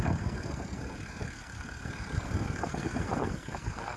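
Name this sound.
wind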